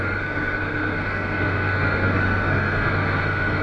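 Pantograph milling machine running steadily, its metal cutter carving plaster with a constant motor hum and hiss.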